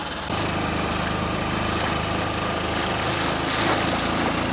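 Motorboat engine running steadily under way, with water rushing past the hull. Less than half a second in, the engine gets louder and then holds a steady note.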